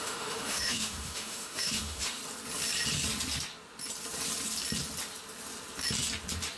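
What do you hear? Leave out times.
Vacuum cleaner hose sucking up a pile of coins, plastic beads, glitter stars and grit off a carpet.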